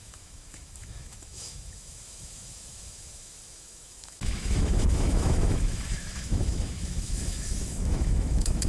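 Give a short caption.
Wind blasting the microphone of a helmet-mounted action camera on a mountain bike in a storm.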